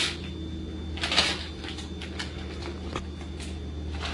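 Plastic zip-top bag crinkling and rustling as it is handled, with two louder crinkles in the first second and a half and lighter rustles after, over a steady low hum.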